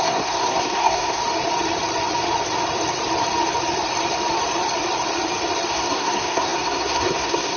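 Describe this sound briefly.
Horizontal band sawmill running and cutting lengthwise through a large log: a steady machine hum with the rasp of the band blade in the wood.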